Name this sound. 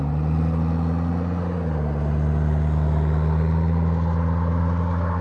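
car engine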